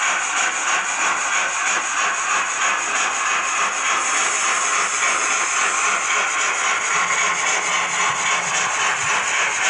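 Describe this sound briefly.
TT-scale model steam locomotive running slowly on its track.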